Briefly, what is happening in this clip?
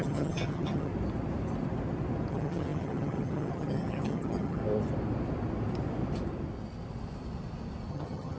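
Steady airliner cabin noise, the low rush of engines and airflow heard from inside the cabin.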